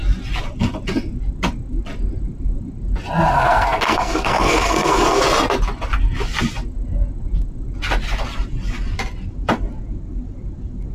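Coffee-stained lined paper being torn along a wavy-edged tear ruler: a papery ripping noise lasting about two and a half seconds near the middle. Small clicks and taps of the ruler and paper being handled come before and after it.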